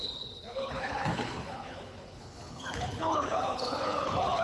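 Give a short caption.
A basketball bouncing on a hardwood gym floor.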